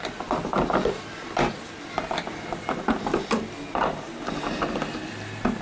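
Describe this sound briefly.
Small screwdriver turning screws out of a washing machine spinner's plastic back cover panel: scattered light clicks and scrapes of metal on screw heads and plastic.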